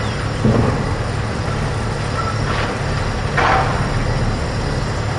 lisbon, travessa do salitre
hotel lisboa plaza, room 612, window open